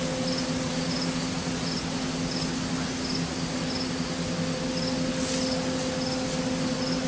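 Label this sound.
cricket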